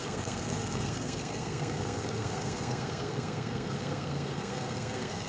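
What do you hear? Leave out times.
Stick (MMA) arc welding with a stainless-steel electrode on a BTEC MMA-200 Mini inverter welder.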